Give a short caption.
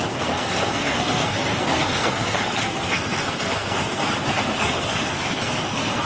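Loud, steady fairground din: a fast-moving amusement ride's cars rumbling and clattering round their track.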